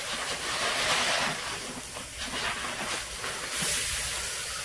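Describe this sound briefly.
Gloved hands squeezing a soaked sponge and scooping thick soap suds in a plastic tub: quiet squishing and crackling of foam, coming in several soft bursts.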